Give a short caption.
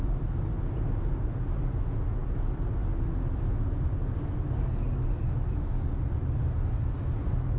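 Car driving at highway speed, heard from inside the cabin: a steady low drone of tyre, road and engine noise.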